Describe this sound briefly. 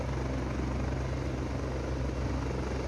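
Airbus H175 helicopter idling on the helipad with its engines running and its rotors turning. A steady, unchanging drone with a low hum under it.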